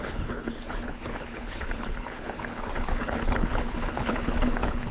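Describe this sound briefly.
Wind rushing over the microphone and a mountain bike running down a dirt trail, with tyre noise and frequent small rattles and knocks from the bike.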